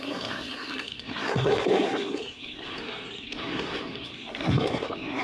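Hooked common carp splashing a few times at the surface as it is played in toward the net, over a steady high trilling chorus of crickets.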